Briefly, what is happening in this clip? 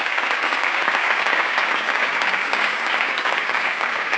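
Audience applauding, breaking out a moment in and holding steady and full.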